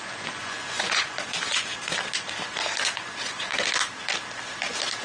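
A cat crunching Purina MonPetit Crispy Kiss dry treats with its head in the foil treat pouch. The treats crunch and the pouch crinkles in an irregular run of sharp crackles that starts about a second in.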